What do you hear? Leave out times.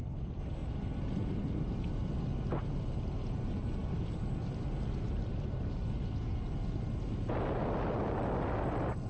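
Steady low motor drone, as on a craft under way on open water.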